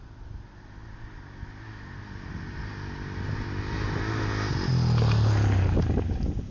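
A Volkswagen T4 van's engine pulling under load, getting louder to a peak about four and a half seconds in and then easing off. Near the end come a run of clattering knocks.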